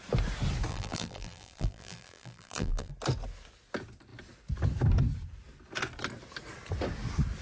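Scattered sharp clicks and dull knocks in a car's cabin, mixed with handling noise.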